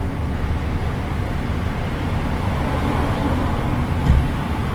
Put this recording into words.
Quiet little town, In the vicinity of the level crossing, Birdsong sound, Traffic Sound, Train traveling through, Very hot weather, Zoom H2n MS+XY